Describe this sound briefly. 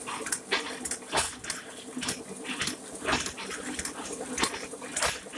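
Ryobi 3200CD offset printing press running.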